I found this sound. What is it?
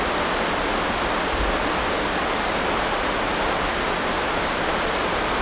Soundscapes > Urban
Subject : Recording the Church bell of Esperaza form the bins area. Sennheiser MKE600 with stock windcover P48, no filter. Weather : Clear sky, little wind. Processing : Trimmed in Audacity.